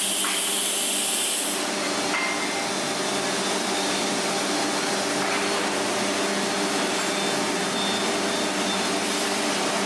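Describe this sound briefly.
Hand-held die grinder with a sanding drum running steadily, deburring and shaping titanium exhaust tube sections. It makes a constant whine.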